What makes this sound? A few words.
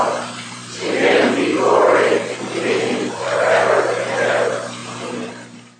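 congregation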